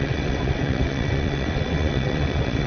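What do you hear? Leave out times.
Mobile crane's engine running steadily during a lift, a low continuous rumble with a faint steady high whine over it.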